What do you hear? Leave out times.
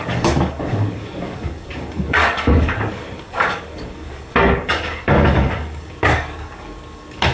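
Kitchen utensils and dishware knocking and clinking about a dozen times at irregular intervals, starting with metal serving tongs setting a piece of chicken on a ceramic plate.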